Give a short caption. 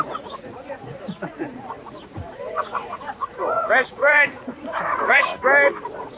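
Chickens clucking and squawking in short, irregular calls.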